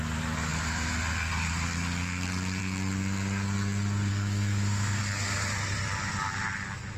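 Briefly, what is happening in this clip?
Antonov An-2 biplane's nine-cylinder radial engine running with the propeller turning.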